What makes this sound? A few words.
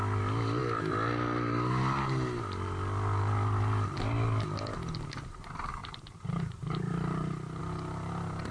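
dirt bike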